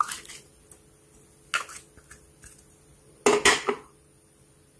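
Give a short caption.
Slime being squished and poked by hand, making irregular sticky clicks and pops.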